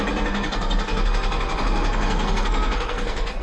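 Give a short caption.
Excavator-mounted hydraulic breaker hammering rapidly into brick and concrete, heard from inside the cab over the excavator's engine.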